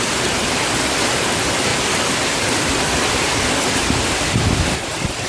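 Heavy tropical downpour in strong wind: a steady hiss of rain falling on corrugated metal roofs and trees. A few low wind buffets on the microphone come about three and a half to four and a half seconds in.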